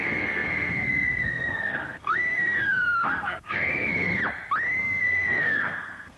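A person screaming five times from offstage: one long cry, then four shorter ones, some falling in pitch, the last one fainter near the end.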